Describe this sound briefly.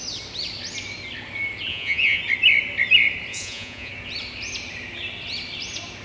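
Chirping animal calls.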